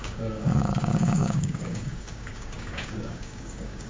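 A brief low, rough vocal noise from a person, under a second long, about a second in, with a few faint clicks around it.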